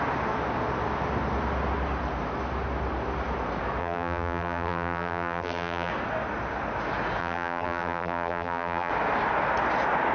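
Steady road traffic noise, an even rush without distinct events, with a low hum underneath for a few seconds.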